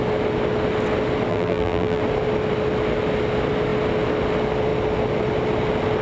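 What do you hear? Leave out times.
Ultralight trike's Rotax 582 two-stroke engine running steadily in flight during the climb, one constant droning tone over an even rush of wind in the open cockpit.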